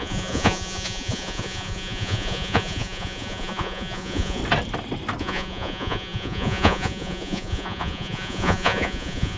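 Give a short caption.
Boat outboard motor running in forward gear under a steady rumble of wind and water, with scattered knocks and clicks from the fishing reel and rod as line is cranked in.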